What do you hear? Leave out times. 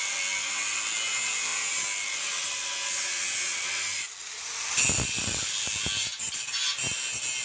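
Bosch GWS 060 angle grinder cutting through a rusty steel angle with its cut-off disc: a steady, high-pitched grinding noise with a few brief dips.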